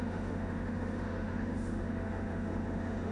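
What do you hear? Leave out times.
MBTA commuter rail train's diesel idling while stopped at the platform: a steady low hum that holds one pitch and level throughout.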